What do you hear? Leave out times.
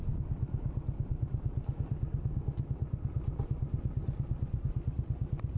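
Motorcycle engine running steadily at low revs with a quick, even pulsing beat.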